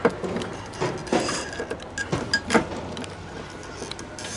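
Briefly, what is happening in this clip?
Irregular sharp clicks and light metallic clatter of hand tools and small metal parts being handled.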